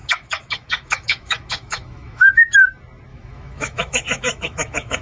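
Congo African grey parrot making a quick run of sharp clicks, then a short two-note whistle, then another, faster run of clicks.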